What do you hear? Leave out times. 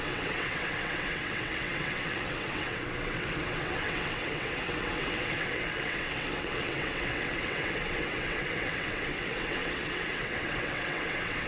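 Bass boat's stroker outboard motor running at a steady high speed, a constant loud drone with a rush of wind and water.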